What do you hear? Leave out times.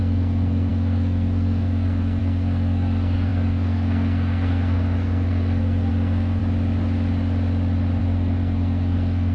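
Kitfox light aircraft's engine and propeller running steadily.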